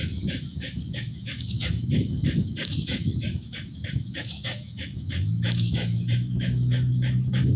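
Pit bull breathing hard in quick, even breaths, about five a second, while it hangs on and tugs a hide tied to a strap. A low steady hum comes in about five seconds in.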